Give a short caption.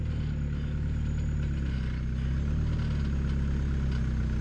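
Open-top off-road jeep's engine running at low revs as it crawls through dense brush on a rough trail, the revs rising and falling several times, with occasional knocks and scrapes.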